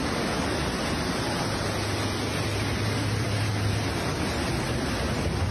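Floodwater surging through a street, a loud, steady rush of churning water. A low hum sits under it for a couple of seconds in the middle.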